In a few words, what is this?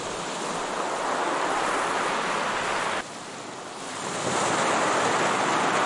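sea waves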